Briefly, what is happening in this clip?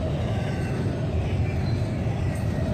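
A train rolling past close by: a steady heavy rumble of steel wheels on the rails, with high wheel-squeal tones gliding above it and the clickety-clack of rail joints.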